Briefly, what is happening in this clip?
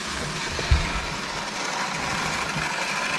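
Small N and Z scale model trains running on their track.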